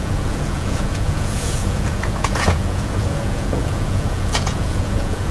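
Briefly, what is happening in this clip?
Paper handling: a stitched paper booklet being pressed open flat and its binding yarn handled at the spine, giving a few short rustles and taps over a steady low hum.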